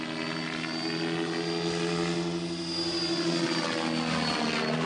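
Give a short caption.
T550 electric RC helicopter in flight, its motor and rotor whine sweeping up and down in pitch as it manoeuvres, with several louder swells as it passes near. A thin high whine holds steady underneath.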